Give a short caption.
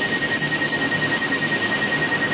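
Steady rush of air from the black hose nozzle held over the skin beside a Picostar picosecond laser handpiece, with a steady high tone and rapid, evenly spaced ticking from the laser during tattoo removal.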